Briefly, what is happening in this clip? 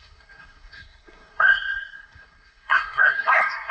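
Boar-hunting dog barking.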